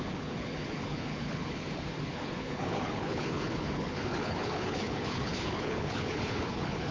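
Foundry noise while molten metal pours from a tilting induction furnace into a ladle: a steady rushing noise that grows louder about two and a half seconds in, with scattered crackles.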